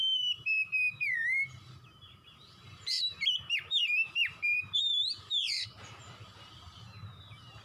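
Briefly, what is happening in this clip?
Oriental magpie-robin (kacer) singing: five bouts of loud, varied whistled phrases made of quick rising and falling notes, separated by short pauses, over a faint steady hum.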